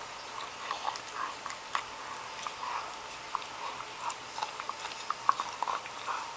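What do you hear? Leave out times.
An Akita dog gnawing and chewing a small, worn-down dried hoof chew: irregular crunching and clicking of teeth on hard hoof.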